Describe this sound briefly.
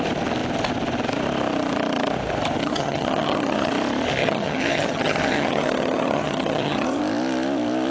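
Off-road motorcycle engine running hard, its pitch rising and falling as it revs up and down.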